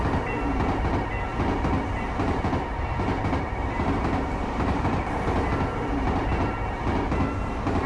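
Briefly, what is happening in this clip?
A train passing over a railroad crossing, its wheels clattering rhythmically over the rail joints, while the crossing's warning bell dings repeatedly.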